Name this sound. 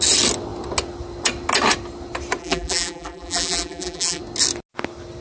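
ratchet wrench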